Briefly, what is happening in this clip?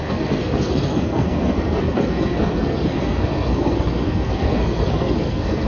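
Freight cars of a passing Norfolk Southern train, boxcars and covered hoppers, rolling by close at hand: a loud, steady noise of steel wheels on rail that keeps up throughout.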